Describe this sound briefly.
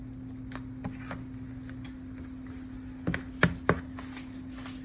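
Crab pieces simmering in a thick coconut curry sauce in a pan, with irregular sharp clicks and pops from the sauce and a spoon knocking against the pan, over a steady low hum.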